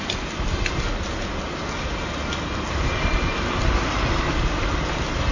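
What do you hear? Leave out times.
Low steady rumble of a vehicle under outdoor street noise.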